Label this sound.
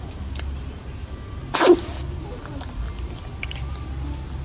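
dog sneeze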